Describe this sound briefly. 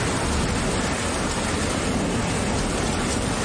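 Steady rain falling through a leafy tree canopy.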